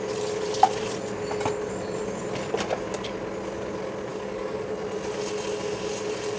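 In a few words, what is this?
pot lid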